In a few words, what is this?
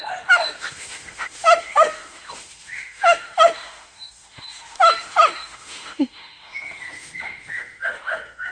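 dog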